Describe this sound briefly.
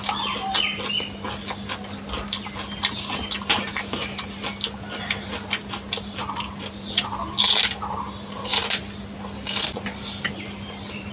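Raw okra pods being bitten and chewed close to the microphone: crisp crunching clicks.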